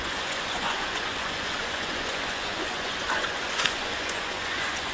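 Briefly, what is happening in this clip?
Steady rushing of a shallow rocky stream, with a few faint clicks over the top.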